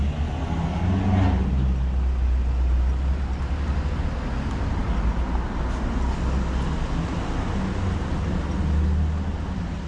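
A car driving slowly past close by on a town street, over a steady low traffic rumble.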